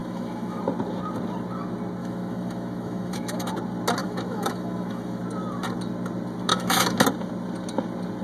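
RCA portable record changer cycling between records: a low steady hum, with the mechanism clicking as the tonearm swings out. About six and a half seconds in come louder clacks as the next 45 rpm single drops from the stack onto the platter.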